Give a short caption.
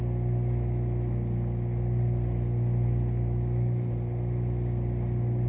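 Small motorboat's engine running steadily at cruising speed, a constant low hum that does not change.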